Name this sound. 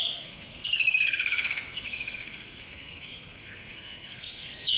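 bird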